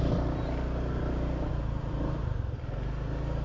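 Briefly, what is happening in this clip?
Motorcycle engine running steadily as the bike is ridden.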